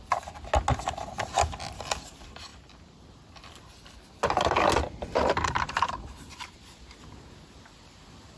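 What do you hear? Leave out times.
Toy cars and trucks knocking, clattering and scraping as they are picked up and set down on a wooden tabletop and dropped into a wicker basket, in short scattered bursts with quiet gaps between.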